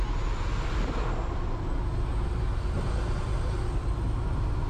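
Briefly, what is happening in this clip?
Cab interior of a loaded Kenworth T800 dump truck, its Cummins X15 inline-six diesel running steadily under load with tyre and gravel-road noise.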